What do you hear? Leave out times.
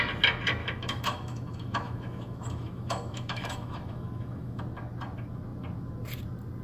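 Small metallic clicks and clinks of steel bolts being handled and hand-threaded into the corners of a steel lift frame, coming irregularly, some in quick clusters, over a steady low hum.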